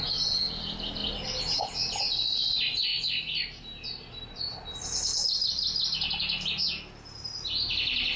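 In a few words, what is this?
parakeet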